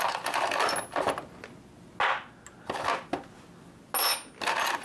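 Small metal hand tools and parts clattering and clinking in a plastic toolbox as a hand rummages through it, in several short bursts with pauses between.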